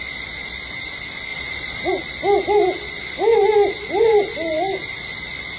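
Great horned owl hooting: a series of about six low hoots over three seconds, starting about one and a half seconds in, the fourth hoot drawn out longest.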